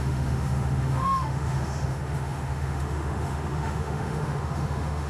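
A steady low motor-like rumble, with a short whistled note and two thin high chirps about one and a half seconds in.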